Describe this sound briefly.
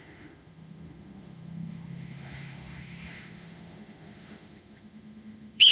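Orange-headed thrush singing.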